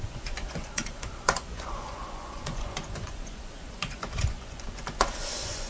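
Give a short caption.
Typing on a computer keyboard: irregular key clicks with short pauses between bursts of keystrokes.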